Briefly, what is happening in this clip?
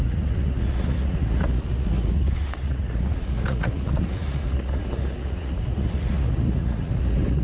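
Wind buffeting the microphone and mountain bike tyres rolling fast over a dirt trail, a steady loud rush. A few sharp clicks and rattles from the bike come through it.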